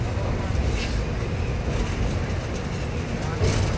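Steady low rumble of a passenger train running across a steel truss bridge, heard from inside the coach, with a couple of sharp clacks about a second in and near the end.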